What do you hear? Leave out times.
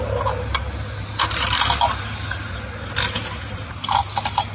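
Scattered light clicks and taps of a hand tool and engine parts being handled during a spark plug change.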